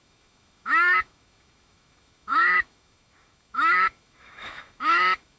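Mallard-hen quacks, four loud single quacks spaced about a second and a half apart, each sweeping up in pitch, with a fainter answering call between the last two.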